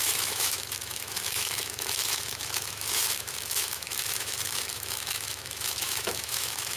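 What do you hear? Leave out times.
A baby's hands grabbing and squeezing a soft cloth crinkle book, its crinkly lining crackling irregularly, on and off.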